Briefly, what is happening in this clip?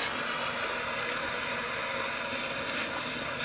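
Butane micro torch flame hissing steadily as it heats a PL259 coax connector to melt solder into it.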